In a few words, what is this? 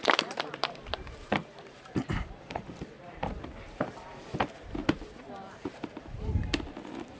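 audience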